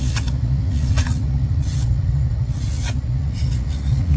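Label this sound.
paintbrush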